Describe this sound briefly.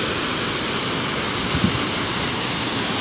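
Waterfall rushing steadily, an even roar of falling water.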